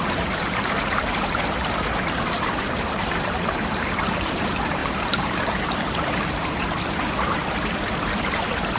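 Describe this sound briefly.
Steady rush and trickle of river water washing against the rocks of the bank.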